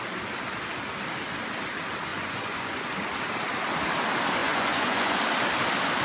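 Steady rushing noise, growing louder about four seconds in.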